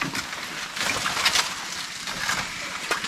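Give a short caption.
Water splashing around a small boat on a fast-flowing stream, with scattered irregular knocks and splashes.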